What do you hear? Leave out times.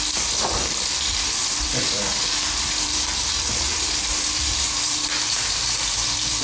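Steady sizzling hiss from pans on a stove hob. A few short knocks of a kitchen knife on a wooden chopping board come through it as carrots are cut.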